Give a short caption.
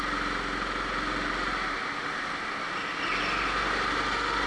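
Go-kart engines running on the track, their pitch rising and falling as the karts speed up and slow down.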